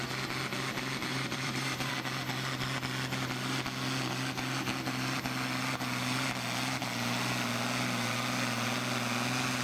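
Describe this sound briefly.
Steyr 8170 Turbo tractor's turbo diesel engine running hard at steady high revs, pulling a 5.5-tonne sled.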